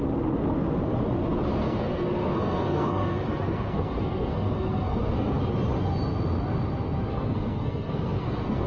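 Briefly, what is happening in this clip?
Darkoaster roller coaster train running along its track, a loud, steady rumble heard from the front row.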